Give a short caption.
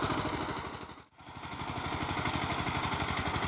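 Two-wheel power tiller's single-cylinder diesel engine running steadily with a fast, even chug as it works through deep mud.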